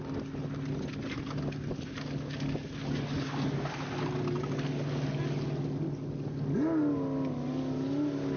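Motor vehicle or boat engine running with a steady hum. About six and a half seconds in, a rising tone sweeps up and settles into a wavering hum.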